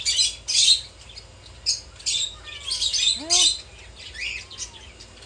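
Many caged birds chirping, with short high chirps repeating in quick succession and a few gliding whistles. One lower, rising call comes about three seconds in.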